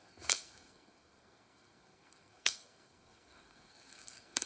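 Three sharp clicks about two seconds apart, the last one doubled.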